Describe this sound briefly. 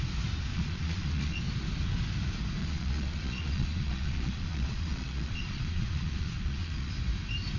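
Freight train of hopper cars rolling past: a steady, heavy rumble of steel wheels on rail.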